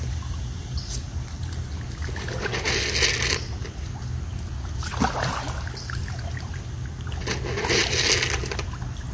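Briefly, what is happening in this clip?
Catfish feeding at the surface of muddy bayou water.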